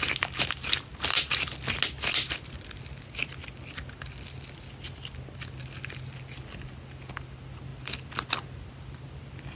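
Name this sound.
slime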